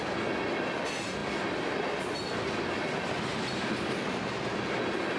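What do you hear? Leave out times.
Tank cars of a unit oil train rolling past close by: a steady rumble of steel wheels on rail, with repeated clicks as the wheels cross rail joints and a faint high wheel squeal running underneath.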